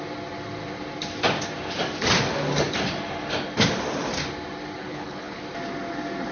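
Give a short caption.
Semi-automatic flatbed screen-printing press cycling.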